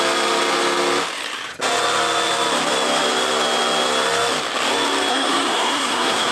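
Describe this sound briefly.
Electric jigsaw cutting a wooden handle blank, running steadily with two short breaks.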